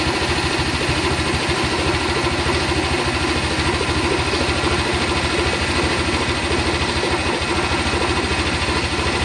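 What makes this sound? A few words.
vacuum pump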